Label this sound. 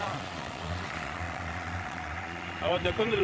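vehicle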